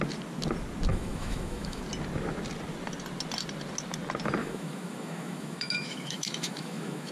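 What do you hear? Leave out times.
Metal climbing hardware, carabiners and trad gear on a rack, clinking and jingling in scattered light clicks.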